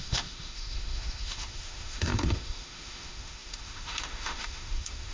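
A few sharp clicks and one louder knock about two seconds in, from handling a trail camera's SD card and a laptop, over a low steady rumble.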